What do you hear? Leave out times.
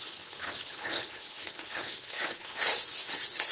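Onion-tomato masala sizzling in hot oil in a kadhai while a spatula scrapes and stirs through it in regular strokes.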